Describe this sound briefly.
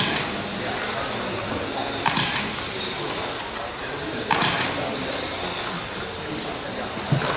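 Electric 1/12-scale RC racing cars running laps: a steady hiss of motors and tyres.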